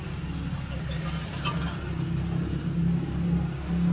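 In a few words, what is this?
vehicle engine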